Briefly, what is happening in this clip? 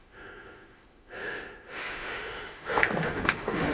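A person breathing hard in a series of hissing, wheezy breaths while squeezing through a low cave passage.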